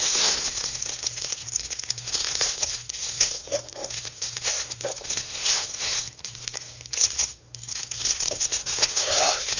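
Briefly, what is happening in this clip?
Loud crinkling of plastic packaging: a bundle of small zip bags of resin diamond-painting drills is pulled from its clear plastic sleeve and handled, a dense crackling rustle with brief pauses.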